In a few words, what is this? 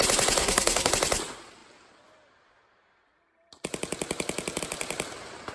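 machine gun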